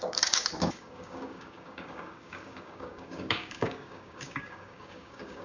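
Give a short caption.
Wooden spoon stirring and knocking against a small stainless steel pot of thick tomato meat sauce.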